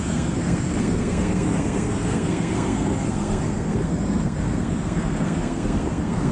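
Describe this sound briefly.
Steady rush of wind over the microphone from a moving ride, mixed with the engines and tyres of road traffic.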